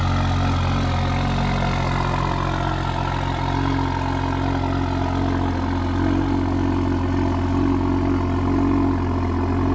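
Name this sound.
car engine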